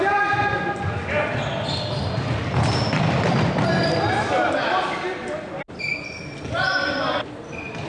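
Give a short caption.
Futsal players shouting to each other in an echoing sports hall, with the ball being kicked and bouncing on the wooden floor.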